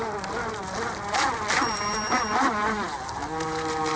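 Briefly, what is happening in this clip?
Electric motor of an RC Snapper model boat whining as it runs across the water.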